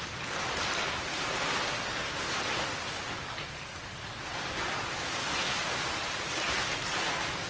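Plastic sheeting and clear plastic wrap rustling and crinkling as a dancer moves in a costume made of them, in uneven swells, the strongest near the end.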